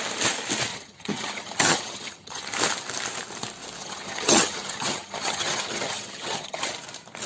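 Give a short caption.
Plastic courier mailer bag crinkling and rustling as hands grip and pull it open, with a few sharper, louder crackles along the way.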